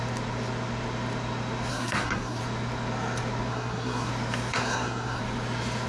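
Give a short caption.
A few sharp clicks and taps from cutting small pieces off a rod-tip glue stick with a razor blade and setting them down on the bench.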